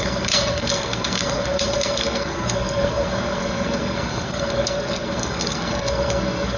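A pan of milk and instant noodles simmering on a gas burner gives off irregular small pops and crackles, busier in the first few seconds. Under them runs a steady hum.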